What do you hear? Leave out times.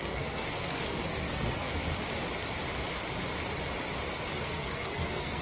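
Steady rain falling on a wet concrete slab, an even hiss throughout.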